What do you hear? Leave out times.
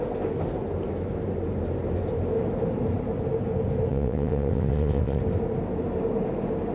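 Interior running noise of a metre-gauge electric passenger train under way: a steady rumble of wheels on rail with a held hum from the drive.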